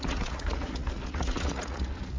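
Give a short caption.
Mountain bike riding down a rough dirt and rock trail: tyres rolling and crunching over dirt and rocks, with the bike knocking and rattling over bumps and a heavy rumble of wind on the microphone.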